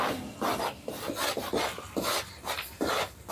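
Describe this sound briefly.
Hands mixing and kneading bread dough in a metal basin: a faint run of short, irregular rubbing and pressing sounds.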